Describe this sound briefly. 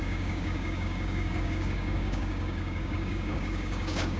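Pickup truck engine idling steadily, with occasional knocks and clunks as heavy cardboard-boxed HVAC units are handled on its lift gate.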